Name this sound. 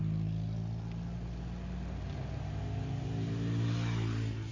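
vehicle engine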